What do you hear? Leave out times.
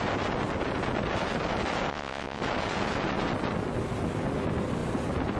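Steady wind noise buffeting the microphone, mixed with the wash of choppy water, aboard a sailboat under way.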